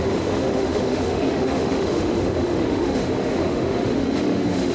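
Bombardier Flexity Swift A32 tram running along the track, heard from inside the driver's cab: a steady rumble of wheels and running gear with a faint high steady whine above it.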